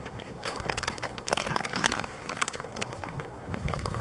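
An AutoSock bag being opened and its contents handled: a steady run of irregular rustling and crinkling crackles.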